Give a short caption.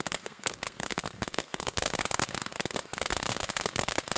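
Pyro Planet Blueberry Moonshine firework fountain burning, giving off a dense, rapid crackle of many small pops.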